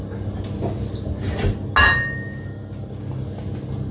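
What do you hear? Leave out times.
Chickpeas, shallots and spices sizzling in a frying pan while a wooden spatula stirs them, with frequent scraping clicks against the pan.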